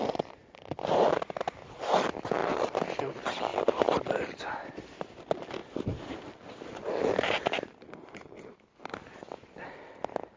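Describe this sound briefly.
A man's voice talking indistinctly, mixed with rustling and crackling handling noise.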